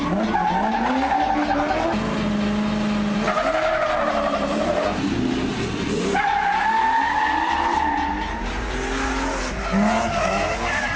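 A race car engine revving hard, its pitch rising and falling several times, with tyres squealing.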